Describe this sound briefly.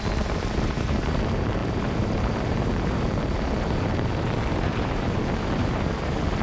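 Multirotor camera drone's propellers and motors running steadily.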